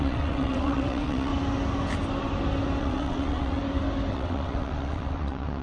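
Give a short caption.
Steady low rumble of distant engine noise.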